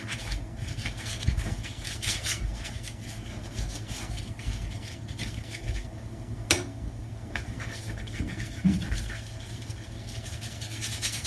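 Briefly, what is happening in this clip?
Hands rummaging through a plastic box of acrylic paint tubes and brushes: on-and-off rustling and rubbing, with a few sharp clicks of tubes knocking together, over a faint steady low hum.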